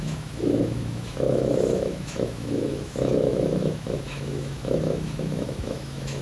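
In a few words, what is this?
cat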